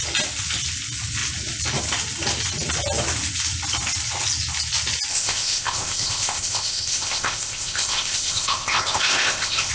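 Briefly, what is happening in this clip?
Marinated deboned chicken thigh frying in a pan: a steady sizzle with scattered crackles and pops, two of them sharper than the rest.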